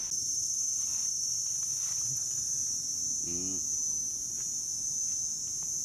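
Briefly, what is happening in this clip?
Steady high-pitched drone of an insect chorus in an orchard.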